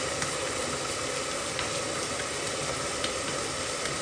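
Wet hands patting and pressing minced-meat chapli kebab mixture into patties: a few soft slaps over a faint, steady kitchen hiss.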